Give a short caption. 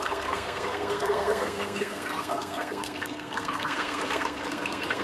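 Water running faintly through a small perspex flume channel, trickling and splashing as it spills over a model broad-crested weir, with a faint steady hum underneath.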